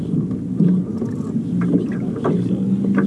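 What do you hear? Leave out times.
Boat engine running steadily, a low hum with a held pitch, with a few light knocks and clicks over it.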